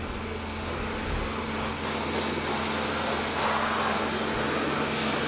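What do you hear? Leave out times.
Pressure washer running at a hand car wash.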